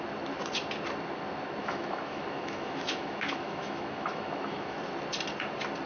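Pages of a large glossy photobook being turned by hand: scattered crisp paper crackles and snaps, the sharpest about three and a half seconds in, over a steady low hiss.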